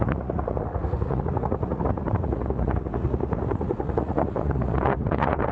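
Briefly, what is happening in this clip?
Firefighting helicopter with a slung water bucket.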